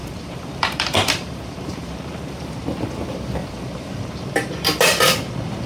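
Small hard objects being handled, clicking and clattering: a couple of sharp clicks about a second in, then a louder burst of knocks around five seconds in.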